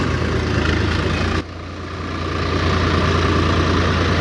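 Tractor diesel engine running steadily with a low, even hum. About one and a half seconds in, the sound drops suddenly, then builds back up over the next second or so.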